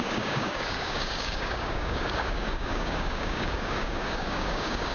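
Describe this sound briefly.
Sea surf washing and breaking around the waders' legs, with wind buffeting the microphone.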